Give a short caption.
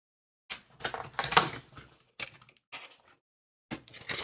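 Cardboard trading-card boxes being handled and opened: rustling and scraping cardboard in three irregular clusters of bursts, separated by silent gaps.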